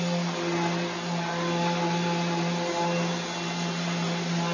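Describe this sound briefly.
Electric orbital sander with a dust-extraction vacuum hose running steadily as it sands the dark lacquer finish off a cabinet door's edges down to bare wood, a steady hum that dips briefly a few times as the pad is pressed into the wood.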